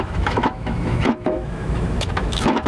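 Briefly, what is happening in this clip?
Knife cutting into a prickly pear cactus pad held in tongs: a scattered series of sharp, crisp clicks and cracks, over a steady low rumble.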